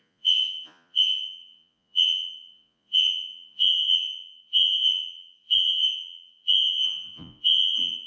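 X-Sense wireless smoke alarms in test mode, sounding a high-pitched beep about once a second while the primary's test button is held down, with the interlinked alarms sounding along with it. The beeps grow longer and fuller about three and a half seconds in.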